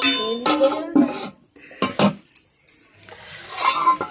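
Metal cookware clattering: a steel spatula and lid knocking against an aluminium cooking pot. Several ringing clanks in the first second and a half, two more strikes about two seconds in, then softer clatter near the end.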